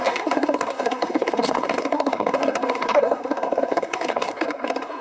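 Cordless power drill running in bursts with a fast pulsing buzz, driving screws to fasten the storm door's frame.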